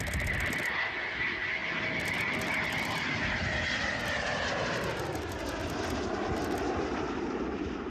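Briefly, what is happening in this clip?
Eurofighter Typhoon jet flying past with its twin Eurojet EJ200 turbofans roaring, a high whine on top that drops steadily in pitch as the jet goes by. A DSLR shutter clicks in rapid bursts throughout, picked up close by the phone mounted on the camera.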